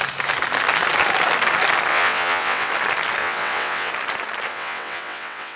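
Audience applauding as a sung choral piece ends, the applause breaking out just after the last note and slowly fading.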